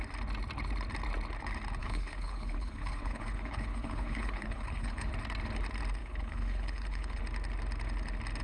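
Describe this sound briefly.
Bensen B7M gyrocopter's small engine running steadily while the aircraft stands still on the ground, with no change in speed.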